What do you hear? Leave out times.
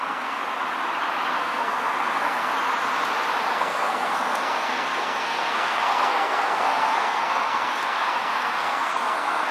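Shod hooves of an Irish cob walking on a tarmac road.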